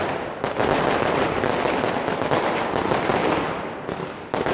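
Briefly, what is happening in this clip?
Consumer firework batteries firing in rapid salvos: shots launching and dense crackling star bursts.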